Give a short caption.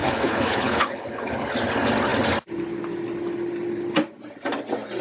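A spoon stirring seasoned penne in an air fryer basket: a dense scraping and clicking of pasta against the basket.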